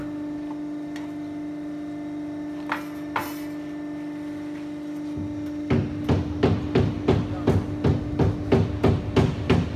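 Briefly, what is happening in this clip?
Interlocking brick press with its motor humming steadily, broken by scattered clanks of metal parts as a pair of bricks is pressed and taken out.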